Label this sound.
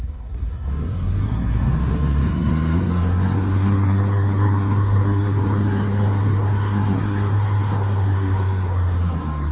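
diesel engine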